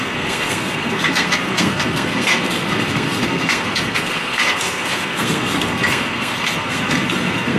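Irregular sharp metallic clicks and taps from hand tools being worked at an aircraft wheel and axle jack, over a steady background hiss.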